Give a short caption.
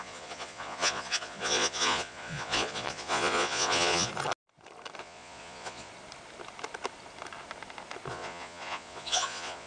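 Underwater sound picked up through an action camera's waterproof housing: a continuous crackle of small clicks and ticks.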